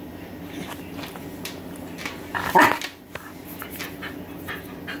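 Welsh Terrier giving one sharp bark nearly three seconds in, a begging bark for her owner's dinner.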